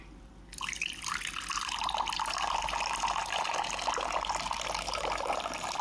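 A thin stream of water poured onto a dry terracotta clay dish in a plastic bowl, splashing steadily with a crunchy crackle as the dry clay soaks up the water. The pour starts about half a second in.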